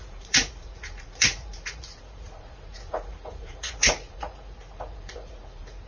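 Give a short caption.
Sharp clicks from hand work on small wires.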